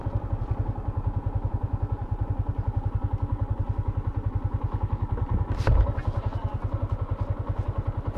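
Yamaha Sniper 150's single-cylinder four-stroke engine running at low revs as the motorcycle rolls slowly, its exhaust pulsing evenly. A single sharp knock comes about five and a half seconds in.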